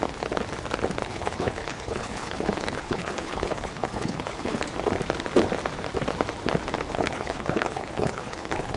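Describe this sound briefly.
Rain pattering: a steady, dense run of irregular small ticks.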